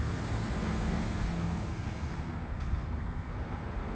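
Steady road traffic noise with a low, even engine hum underneath, picked up by a phone's microphone.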